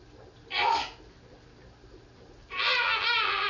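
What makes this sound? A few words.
woman's voice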